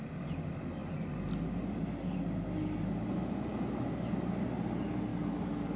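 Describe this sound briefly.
Diesel engine of a JCB 3DX Super backhoe loader running under load as the machine works and drives over loose earth, its note rising and falling.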